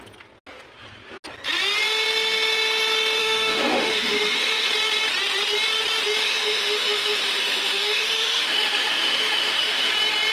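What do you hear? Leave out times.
Electric die grinder mounted in a lathe's tool post as a tool-post grinder for the bore of a driveshaft yoke.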